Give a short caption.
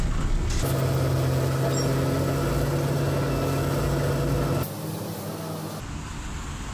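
City bus running, heard from inside near the front: engine drone and road noise.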